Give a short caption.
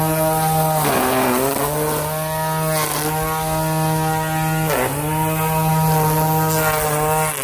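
Battery-powered string trimmer running.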